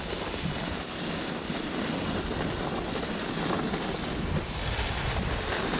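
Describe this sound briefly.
Wind buffeting the microphone and snowboards scraping over groomed snow as the camera moves down the slope.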